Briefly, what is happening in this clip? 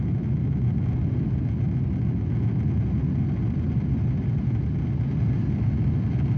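Cabin noise of a Boeing 777-200 climbing out after take-off: its jet engines and the rushing air make a steady low rumble inside the cabin.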